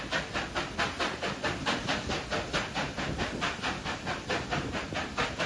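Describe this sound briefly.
Steam locomotive 3801, a 4-6-2 Pacific, exhausting in a fast, even beat while working hard up a steep grade. It is heard from the train it is hauling, with steam hiss and wheel-on-rail noise underneath.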